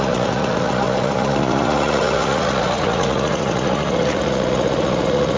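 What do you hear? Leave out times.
Small portable generator pull-started: a few short sharp pulls.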